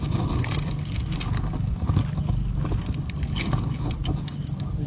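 Small clicks and rattles of a baitcasting fishing reel being handled as snagged line caught in it is worked free, over a steady low rumble.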